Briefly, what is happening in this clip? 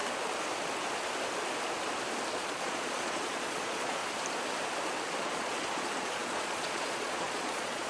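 Shallow river rushing over rocks and stones.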